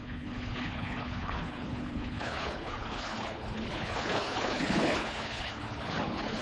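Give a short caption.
Sailboat under way under engine: the engine's steady hum runs under the rush and splash of the bow wave and waves along the hull, which swell in surges, with wind buffeting the microphone.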